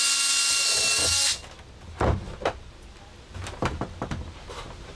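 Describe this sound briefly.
Cordless drill boring a small pilot hole down through the van floor: a few short trigger bursts.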